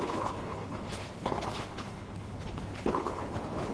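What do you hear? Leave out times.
Tennis rally on a clay court.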